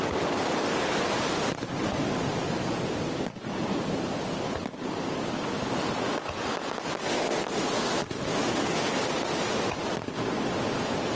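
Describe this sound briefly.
Aerial fireworks shells bursting in quick succession: many sharp bangs at uneven intervals over a continuous rushing noise.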